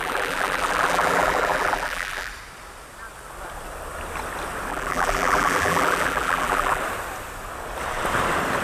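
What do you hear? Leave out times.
Surf: small waves breaking and washing up the beach.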